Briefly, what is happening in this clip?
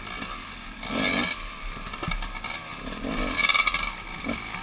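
Dirt bike engine heard from a camera mounted on the bike, its note rising and falling irregularly as the rider works the throttle over a rough trail.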